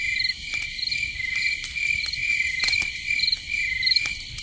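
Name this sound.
cricket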